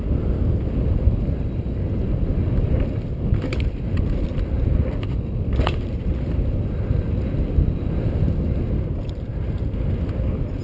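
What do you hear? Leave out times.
Cannondale Jekyll mountain bike descending dry, dusty dirt singletrack.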